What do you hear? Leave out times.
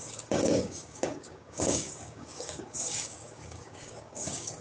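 Sticky bread dough squelching and slapping as gloved hands knead it against the sides of a stainless-steel bowl, with a plastic glove rustling. The noises come irregularly, with a few louder sharp slaps.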